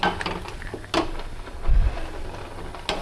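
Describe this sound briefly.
Spatula stirring and scraping a thick coconut milk and cream mixture around a non-stick kadai, in irregular scrapes and light taps.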